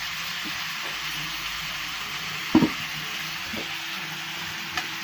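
Meat sizzling in a frying pan over a wood fire, a steady hiss, with one sharp knock about two seconds in and a couple of lighter clicks after it.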